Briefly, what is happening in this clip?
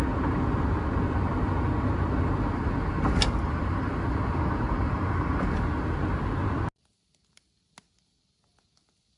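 Steady road and engine noise of a moving car, heard from inside, low and rumbling.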